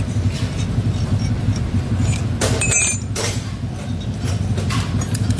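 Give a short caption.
Repeated metallic clicks and clinks of a wrench working a threaded bearing puller on a scooter's aluminium gear case, over a steady low hum.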